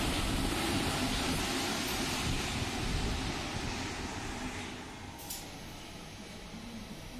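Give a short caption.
Lyon metro line A MPL 75 train arriving at a platform: rumble and hiss build as it runs in, with a low motor whine.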